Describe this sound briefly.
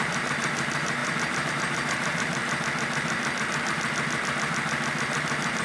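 A 5-inch gauge live-steam model locomotive running on the bench: rapid, even steam exhaust beats over a loud hiss.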